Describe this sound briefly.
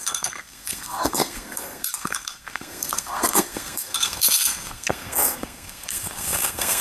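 A metal spoon clicking and scraping against a small glass bowl, with a ring or two of clinking glass, between close-miked eating sounds.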